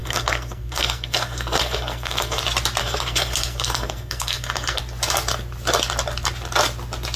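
A bag of small alligator clips crinkling and crackling irregularly as it is handled and opened.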